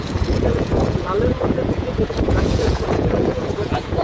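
Close rustling and crackling of beaded, embroidered fabric and plastic bags being rummaged through by hand, over a steady low rumble of handling noise on the microphone.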